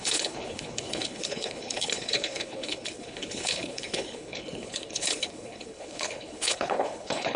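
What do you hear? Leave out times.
Scattered gunshots in a firefight: single sharp cracks at irregular intervals.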